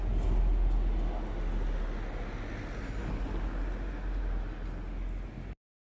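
Wind rumbling on the microphone and road noise from a moving electric kick scooter, with city traffic around; it cuts off suddenly near the end.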